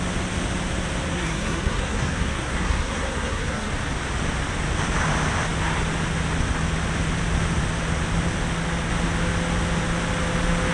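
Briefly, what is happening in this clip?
Irvine 53 two-stroke glow engine of a radio-controlled model plane running steadily in flight, heard from a wing-mounted camera under heavy wind rush.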